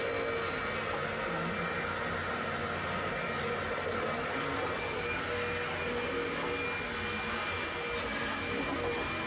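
Steady whir of an electric motor driving air, like a fan, with a faint steady whine over it.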